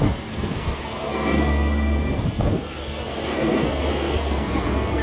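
Twin Mercury V8 300 outboard engines running steadily at trolling speed, with the wash of the boat's wake and wind buffeting the microphone.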